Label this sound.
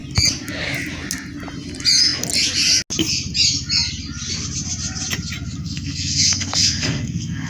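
crow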